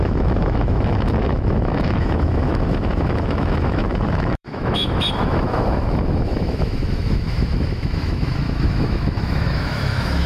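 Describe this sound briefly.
Wind buffeting the microphone on a moving motorbike, mixed with engine and road noise, as a steady loud rumble.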